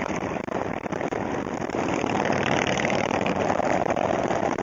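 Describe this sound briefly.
Steady rush of highway traffic noise: touring motorcycles and cars passing at speed, their engines blended into the hiss of tyres and wind.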